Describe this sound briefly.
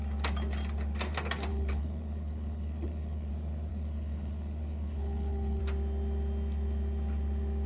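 Compact excavator's diesel engine running steadily as the machine crawls up a steep dirt slope on its tracks, with a few sharp metal clanks.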